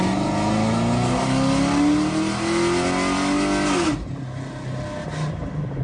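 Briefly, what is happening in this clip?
Camaro SS's 6.2-litre V8, fitted with a ported intake manifold, heard from inside the cabin accelerating hard.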